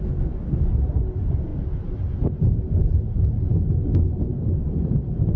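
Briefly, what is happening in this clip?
Thunderstorm: a low, continuous rumble of thunder that swells louder several times, with rain.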